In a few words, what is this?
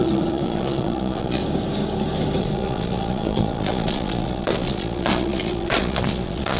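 knocks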